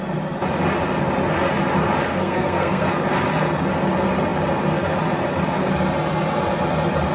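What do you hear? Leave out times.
Handheld gas torch flame running with a steady roaring hiss as it heats a small metal watch-case ring to a red glow.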